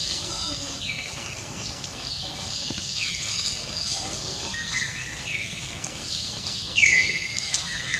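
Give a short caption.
Animal calls in forest.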